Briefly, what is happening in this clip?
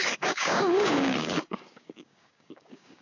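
A child's loud, rough, breathy vocal noise made right against a phone's microphone.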